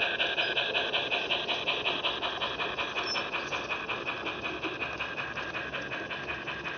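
Simulated steam-locomotive chuffing from a Dallee 2k2 sound card in a battery-powered LGB Stainz garden-railway locomotive. It is a fast, even chuff that fades gradually as the locomotive moves away.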